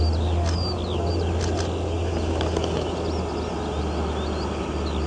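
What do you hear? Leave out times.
Small birds singing, a string of short quick chirps and trills that runs on throughout, over a steady low hum.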